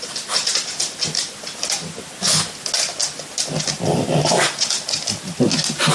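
French bulldog sniffing and snuffling in many quick, short sniffs, with a longer, deeper snort about four seconds in.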